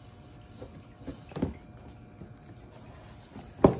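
Scissors cutting and pulling packing tape off a cardboard box: a few scattered scrapes and knocks, with a sharp knock near the end.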